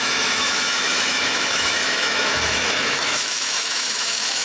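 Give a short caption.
Robotic arc welding: the welding torch's arc hissing and crackling continuously as the robot lays a seam on the steel cross bearer, with spatter.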